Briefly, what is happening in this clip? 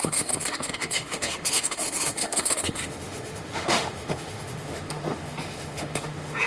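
Metal scraper rasping blistered paint off the sheet-steel fan shroud and recoil starter cover of a Honda GX120 engine, in quick irregular strokes.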